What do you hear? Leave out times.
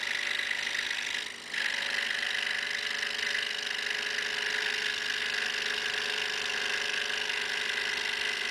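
Excalibur 21-inch scroll saw running at medium speed, its No. 5 reverse-tooth blade cutting a bevel through a wooden plaque: a steady whir over a constant hum.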